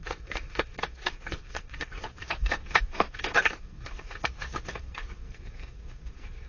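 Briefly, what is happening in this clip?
A tarot deck being shuffled by hand, overhand.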